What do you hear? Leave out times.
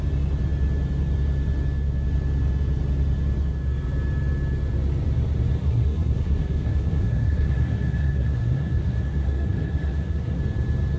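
Helicopter engine and rotor noise heard from inside the cabin: a loud, steady low rumble with a thin high whine on top.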